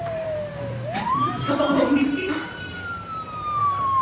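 An imitated police siren: one wailing tone that slides down, sweeps back up about a second in, holds high briefly, then sinks slowly again.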